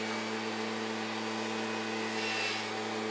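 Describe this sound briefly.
A 1999 Kirby G5 upright vacuum cleaner running steadily on carpet.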